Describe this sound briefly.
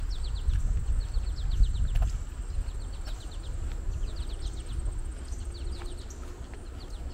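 Outdoor park ambience.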